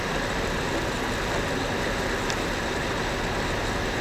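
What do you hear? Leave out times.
Steady background hum and hiss of a computer screen recording's microphone.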